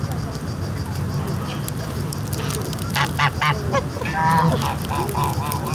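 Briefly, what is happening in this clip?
Geese honking.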